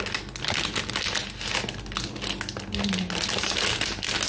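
Clear plastic wrapping crinkling continuously in dense, irregular crackles as a wrapped portable speaker is handled and slid out of its cardboard sleeve.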